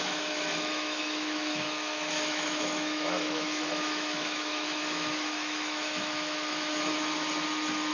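Steady whir of an electric fan motor: an even hiss over a constant low hum that does not change.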